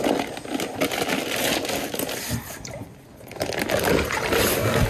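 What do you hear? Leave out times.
Plastic bait bag crinkling and rustling as it is handled and opened over a plastic bucket.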